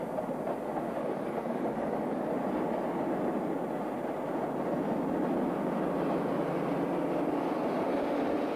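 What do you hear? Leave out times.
British Rail High Speed Trains (InterCity 125) passing at speed, recorded on a Super 8 cine camera's own microphone.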